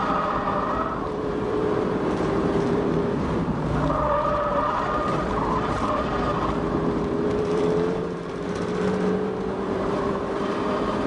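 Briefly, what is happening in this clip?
Onboard sound of a stock Mazda MX-5 NA6's 1.6-litre four-cylinder engine at racing revs, its pitch climbing steadily through each gear and dropping at the shifts and braking, under steady wind rush. The tyres squeal briefly several times in the corners.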